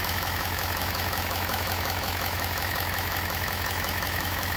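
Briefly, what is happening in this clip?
Mercedes-Benz 2629 K tipper's V8 diesel engine idling steadily, heard close up at the open engine bay.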